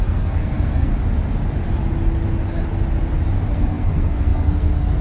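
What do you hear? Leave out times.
Steady city traffic rumble from passing road vehicles.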